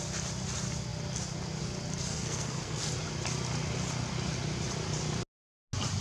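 Steady low outdoor background rumble with hiss and a few faint, short high-pitched ticks; the sound cuts out completely for about half a second near the end.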